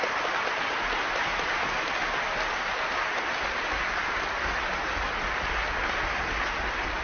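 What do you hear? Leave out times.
Concert-hall audience applauding steadily, a dense even clapping.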